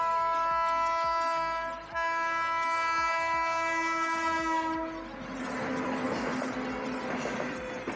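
Electric locomotive passing at a level crossing: a long horn blast, broken briefly about one and a half seconds in, then the loud rush and wheel clatter of the locomotive and coaches going by, with the horn sounding again near the end.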